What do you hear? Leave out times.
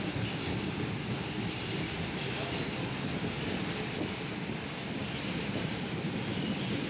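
Mitsubishi subway train departing along the platform, its cars running past close by.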